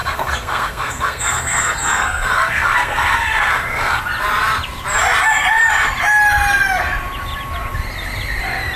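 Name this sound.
rooster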